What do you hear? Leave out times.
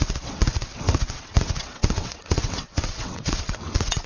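Hooves of a herd of red deer walking on frozen, snowy ground.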